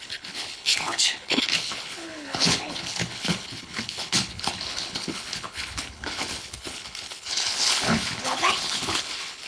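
Cardboard box flaps and packing paper rustling and crinkling in short bursts as a small child digs a present out of a box, with scattered knocks of cardboard. Twice, about two and a half seconds in and again near the end, there is a brief wordless vocal sound that slides up and down in pitch.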